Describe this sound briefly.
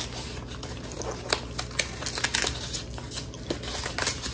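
Baking-soda fridge deodorizer packs being peeled open by hand along their perforated lines: scattered small tearing and crinkling sounds.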